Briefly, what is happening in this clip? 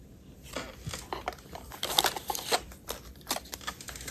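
Foil trading-card wrappers crinkling and a cardboard card box rustling as hands dig out packs.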